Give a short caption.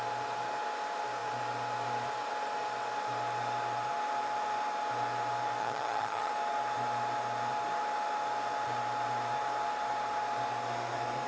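Scotle IR360 rework station's hot-air blowers running steadily while the board preheats in a reflow profile: an even rushing-air noise with a steady high whine.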